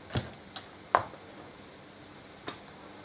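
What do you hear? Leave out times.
Light, irregular clicks and taps of hand tools being handled and set down on a workbench, about seven in all.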